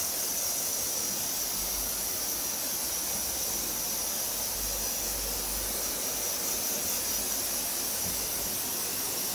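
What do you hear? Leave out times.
Garden hose spray nozzle hissing steadily as water sprays onto a stone flagstone floor, wetting its lime-and-sand mortar joints.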